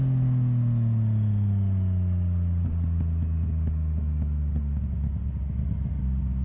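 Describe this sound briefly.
Yamaha Tracer 900 GT's three-cylinder engine through an Akrapovic titanium full exhaust with the dB killer removed, heard onboard while riding. It holds steady revs.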